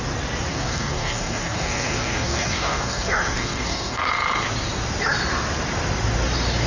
草楠, 桃米里Puli Township - Bird andTraffic Sound
Bird andTraffic Sound
Zoom H2n MS+XY
Nantou County, Taiwan, 5 May 2016